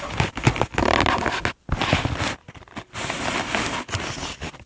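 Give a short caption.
Rustling, scraping handling noise on a tablet's built-in microphone as the tablet is moved and covered. It comes in three bursts, with scattered clicks between them.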